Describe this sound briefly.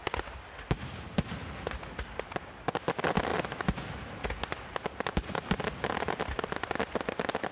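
Daytime fireworks shells bursting overhead in a rapid, dense barrage of bangs and crackling.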